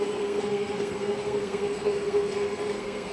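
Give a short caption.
Wire-making machinery of an insulated aluminium wire line (extruder, capstan and winding wheels) running: a steady mechanical din with a strong constant hum and a fine rattle of small clicks.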